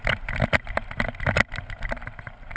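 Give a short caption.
Mountain bike rolling fast down a loose rocky gravel track: a constant rushing noise with rapid rattling and clattering of tyres, chain and frame over the stones.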